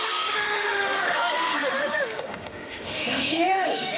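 An audience of many voices cheering and shrieking, with high calls overlapping one another. It dips briefly a little past halfway, then swells again near the end.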